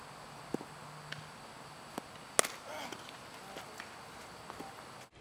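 Outdoor background noise with several sharp knocks, the loudest about two and a half seconds in, and a few faint short chirps in between.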